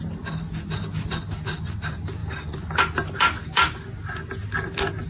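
Small metal clicks and rubbing as the knurled bush is spun by hand on the spindle nose of a Blohm surface grinder, unscrewing it to free the grinding hub. There are three sharper clicks about three seconds in and another near five seconds.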